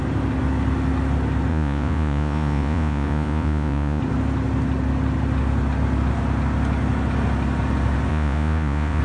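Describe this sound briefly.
Laden semi-truck's diesel engine running steadily while driving, heard from inside the cab.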